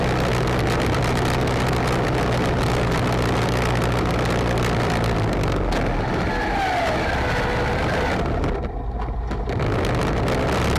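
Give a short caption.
ATV engine running loud and close.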